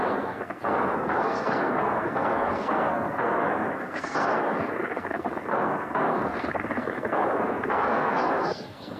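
Horseback chase on an old, muffled film soundtrack: galloping hooves mixed with repeated gunshots, a dense, continuous clatter that drops away for about a second near the end.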